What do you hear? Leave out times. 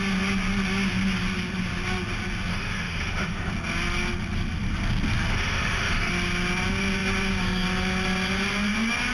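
Honda EF Civic race car's four-cylinder engine running hard, heard from inside the car over a heavy low rumble. Its pitch rises and falls with the throttle several times.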